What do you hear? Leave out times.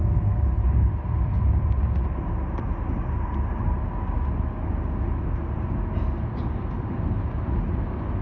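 Alstom Citadis Dualis tram-train running between stops: a steady rumble of wheels on rail with a few faint steady tones over it.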